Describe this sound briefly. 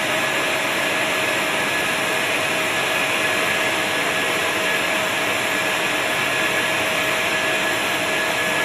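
Machinery running steadily: an even, loud rushing noise with a steady whine in two fixed tones, unchanging throughout.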